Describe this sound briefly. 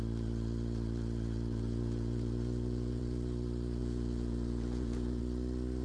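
Kawasaki ZRX1100's inline-four engine running at steady revs with slight rises and falls, under load as the motorcycle climbs a very steep grade slowly. A few short knocks sound now and then.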